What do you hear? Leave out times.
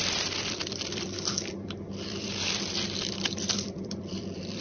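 A knife blade scraping and cutting into bars of dry soap, a run of short, crisp, crumbly strokes as flakes and small cubes break away.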